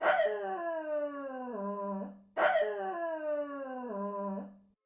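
A large dog howls twice. The two howls are identical, and each is a long call that starts high and slides down in pitch, with a short waver near its end.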